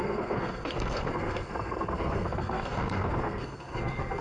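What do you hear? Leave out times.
Car running slowly on a snow-covered road, heard from inside the cabin.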